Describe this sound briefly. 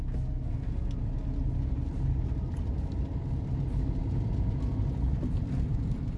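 Steady low rumble inside a moving car's cabin: engine and tyres running on a wet road.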